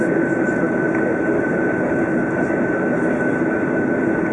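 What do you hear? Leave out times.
Boeing 737's CFM56 jet engines at taxi power, heard inside the cabin over the wing: a steady rumble with a constant high whine.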